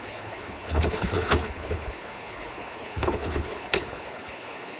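Handling noises of food preparation: a sharp knock at the start, then two short clusters of knocks and rustles, about a second in and about three seconds in, the second ending in a sharp click.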